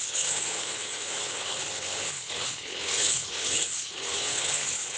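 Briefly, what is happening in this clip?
iPower ABC435 brush cutter's small engine running at high revs as its cutting head mows through wilted grass. Its pitch keeps rising and falling as the throttle is worked under load.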